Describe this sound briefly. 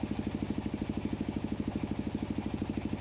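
Band sawmill running steadily, its motor giving a constant, unbroken drone.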